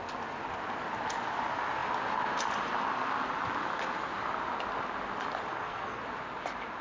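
Steady outdoor background noise with a dozen or so light, sharp clicks and taps scattered through it.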